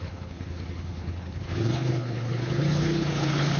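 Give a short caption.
Polaris RZR side-by-side engine running as the vehicle drives slowly on pavement.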